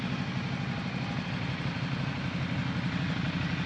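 Ducati Multistrada 1200 S's 1,198 cc L-twin engine idling steadily through an Akrapovič slip-on exhaust, a rapid, even low pulse.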